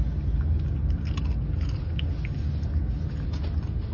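A small dog crunching and chewing a dry beef liver treat, a few short crisp crunches spread through, over the steady low rumble of the bus.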